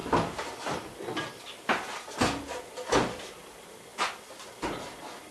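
Wooden knocks and clunks of a board being handled and set against a wooden wall, about eight separate knocks, fewer and softer toward the end.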